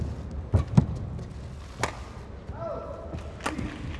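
Sharp racket strikes on a shuttlecock and thuds of players' feet during a badminton rally, several hits spaced about a second apart. A brief squeak, falling in pitch, comes near three seconds in.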